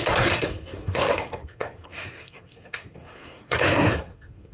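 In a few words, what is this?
puzzle toy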